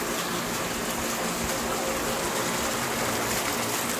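Steady heavy rain falling on wet paving and garden plants; near the end, rainwater pours from a downpipe and splashes into a bucket.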